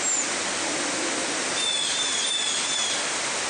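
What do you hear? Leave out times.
Steady rush of flowing water.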